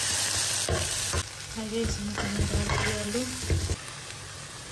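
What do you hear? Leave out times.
Steel spoon clinking and scraping in a steel pan of hot oil.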